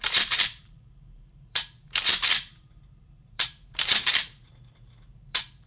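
A pump-action 12-gauge shotgun's action being worked: a single sharp click followed by a quick double clack, repeating in a steady cycle about every two seconds, four times.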